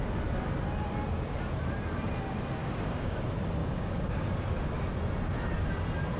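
Steady low rumble of boat engines running under way, mixed with wind and water noise, with faint voices now and then.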